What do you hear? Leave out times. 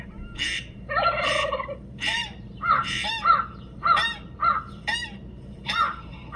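Recorded bird calls played back.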